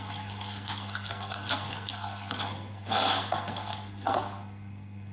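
A metal teaspoon stirring runny glue slime in a bowl: scattered scrapes and clicks of the spoon against the bowl, which stop about four and a half seconds in. A faint steady hum runs underneath.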